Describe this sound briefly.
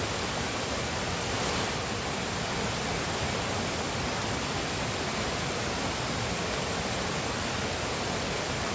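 Shallow rocky stream rushing over stones: a steady, even rush of water.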